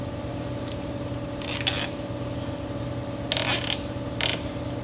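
Nylon zip tie being pulled tight through its ratchet head in short zipping pulls: two just under two seconds in, a longer one about three and a half seconds in, and a short one soon after, over a steady low hum.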